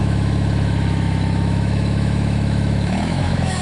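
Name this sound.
tractor engine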